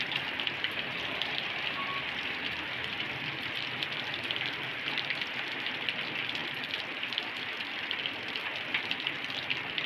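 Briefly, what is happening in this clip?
Heavy rain falling on a wet asphalt road: a dense, steady hiss full of close, fine drop impacts.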